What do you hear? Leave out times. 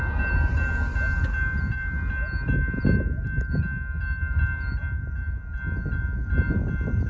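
Railroad crossing warning bell ringing steadily.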